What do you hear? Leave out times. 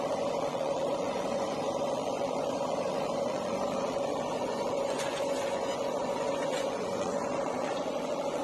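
JCB 3DX backhoe loader's diesel engine running at a steady speed, an even drone with a held tone, while the backhoe works.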